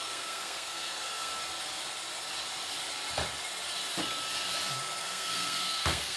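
iRobot Roomba 532 robot vacuum running on a wooden floor, its motor and brushes making a steady whirring hiss with a thin whine. Its bumper knocks against the base of a floor fan three times: a little past halfway, about a second later, and near the end, the last the loudest.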